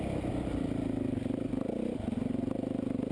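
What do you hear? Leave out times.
Dirt bike engine heard from on the bike, running hard on a woods trail.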